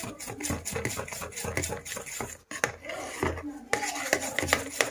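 Spoon stirring thick cocoa cake batter in a small glass bowl, scraping and clicking against the sides in quick repeated strokes, with a brief pause about halfway through.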